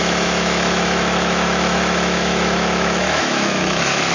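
Ryobi RYI2200 inverter generator's engine running steadily, then about three seconds in its pitch drops as the engine slows to a lower speed and runs on.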